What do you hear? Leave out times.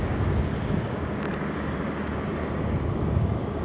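Diesel locomotive engine running with a steady hum as it slowly moves the Soyuz rocket on its rail transporter.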